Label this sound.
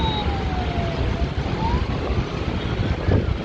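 siren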